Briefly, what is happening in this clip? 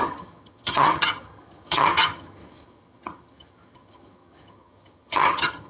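Kitchen knife cutting through celery stalks onto a cutting board.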